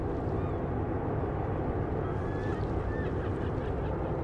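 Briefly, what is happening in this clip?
Steady low rumble of a passing bulk carrier's engine, with water noise along its hull. A few faint bird calls, from gulls or waterfowl, come through now and then.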